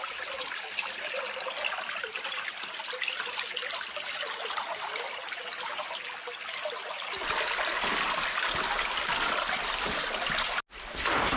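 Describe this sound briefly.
Creek water rushing and trickling down a narrow pour-off in a sandstone slot canyon.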